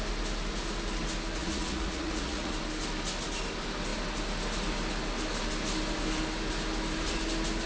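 Inside a Scania K230UB city bus under way: its Scania DC9 five-cylinder diesel runs steadily with road noise, a low rumble underneath. A steady hum rises out of the noise twice, and light clicks and rattles come through.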